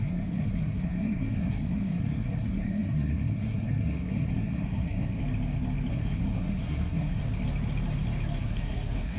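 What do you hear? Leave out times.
Hot rod and street rod engines idling and running slowly, a steady, even sound without revving.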